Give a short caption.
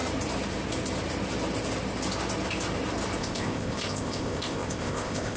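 Kitchen tap running into a sink during hand-washing, with scattered light clinks and knocks of dishware.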